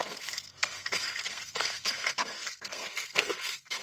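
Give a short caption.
A shovel churning crushed stone through red cement-and-colour-powder slurry in a mixing pan, in repeated gritty, crunching, scraping strokes. This is the mixing of the red colour coat for tuff tiles.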